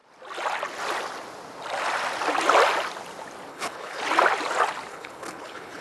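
Water washing in a rushing noise that swells and fades three times, about two seconds apart, starting after a brief gap.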